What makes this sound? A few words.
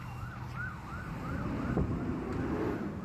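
siren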